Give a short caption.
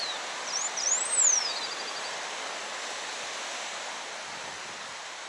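Blue finch singing.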